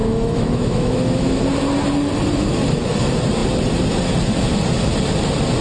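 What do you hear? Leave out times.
Car engine heard from inside the cabin, its note climbing as it accelerates, over steady road and wind noise.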